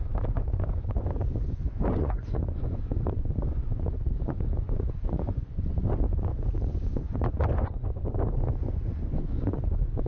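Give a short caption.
Strong wind buffeting the camera microphone in gusts, with waves washing against a rocky sea shore underneath.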